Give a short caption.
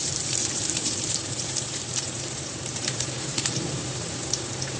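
Chopped garlic and whole spices sizzling and crackling in hot oil in a kadhai, stirred with a spatula.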